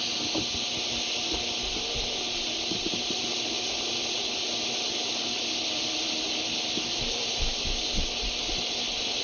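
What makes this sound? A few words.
soldering iron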